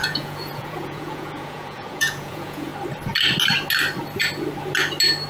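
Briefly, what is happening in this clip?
Glass bowls clinking: a small glass bowl is tipped and knocked against the rim of a larger glass mixing bowl, a scattered series of light clinks and taps, some in quick clusters.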